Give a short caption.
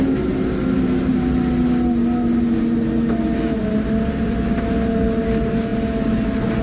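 A mobile crane's engine, heard from inside its cab, running under way with a steady drone.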